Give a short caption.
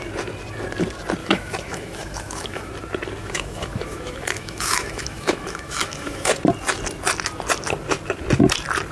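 A person biting and chewing raw red onion slices: irregular crisp crunches and chewing.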